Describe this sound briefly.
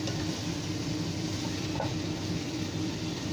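Okra with garlic and onion sizzling in a nonstick frying pan while being stirred and tossed with a wooden spatula. A few knocks and scrapes of the spatula against the pan.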